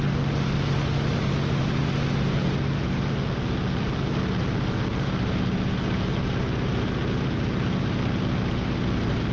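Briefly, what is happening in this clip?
Stearman biplane's radial engine and propeller running steadily in flight, under a constant rush of air.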